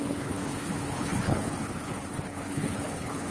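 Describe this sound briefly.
Steady mechanical drone of a parked jet airliner and its ground equipment, with a constant high whine over a low hum.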